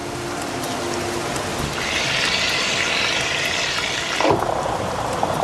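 Water rushing and swirling down through a hyperbolic vortex funnel, a steady rush that slowly grows louder, with a brighter hiss through the middle.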